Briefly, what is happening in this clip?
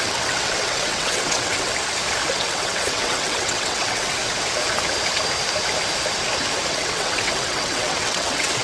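Stream water running steadily, with a few sharp clicks scattered through.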